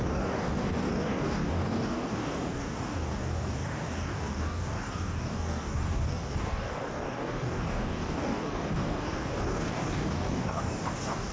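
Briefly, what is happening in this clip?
Churning white water of a river rapids ride rushing past and splashing against the round raft, with a steady low rumble underneath.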